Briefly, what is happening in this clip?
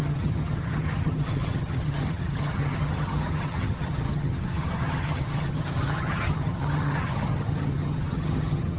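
Car driving along the road, with wind buffeting an action camera mounted outside it, plus tyre and road noise as a dense low rumble.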